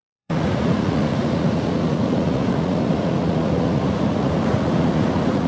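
Steady rushing noise of ocean surf on the beach, cutting in suddenly about half a second in after silence.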